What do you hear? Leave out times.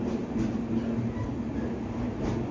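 A train running on the rails, its wheels clattering over the rail joints, with a steady hum underneath.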